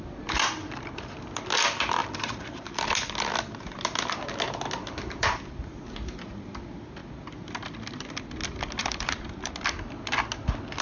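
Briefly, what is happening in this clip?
Nerf Rival Roundhouse foam-ball blaster being fired again and again.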